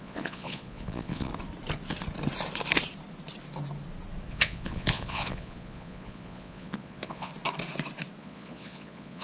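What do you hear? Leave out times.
Paper-and-cardboard packaging of an Apple power adapter being opened and handled by hand: box flaps, paper inserts and a paper tray crinkling, rustling and clicking in short irregular bursts. A low rumble comes and goes underneath, in two long stretches.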